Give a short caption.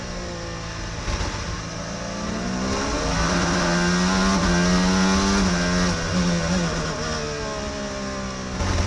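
Onboard sound of an IndyCar's Honda 2.2-litre twin-turbo V6 at racing speed, with wind rush.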